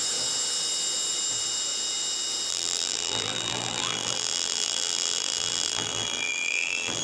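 Manurhin K'MX Swing 1026 Swiss-type CNC lathe machining brass: a steady high-pitched whine over a hiss of cutting. The whine steps slightly down in pitch about four seconds in.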